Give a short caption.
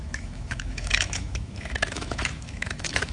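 A snap-off utility knife is cutting into a bar of soap. It makes a rapid, irregular run of crisp scrapes and cracks as shavings break away.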